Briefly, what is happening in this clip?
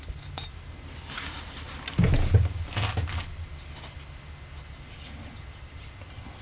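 Small metal clinks and knocks of carburetor parts being handled and set down on a workbench.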